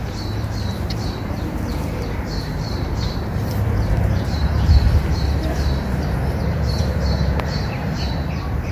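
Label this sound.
bird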